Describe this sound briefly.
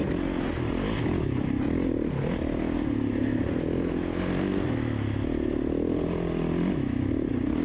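Yamaha YZ450FX's 450 cc four-stroke single-cylinder engine running hard while the bike is ridden along a woods trail, its pitch rising and falling constantly with throttle and gear changes. Chassis and suspension clatter runs underneath.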